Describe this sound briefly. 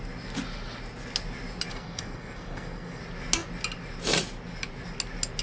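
Irregular light clicks and clatter of a distributor cap and its spark plug wires being worked loose by hand on a Crusader 270 marine engine.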